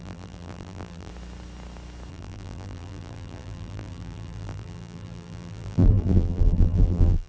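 Steady low hum with faint crackles on a bootleg workprint's soundtrack. About five and a half seconds in, a loud deep rumble starts suddenly and cuts off abruptly at the end.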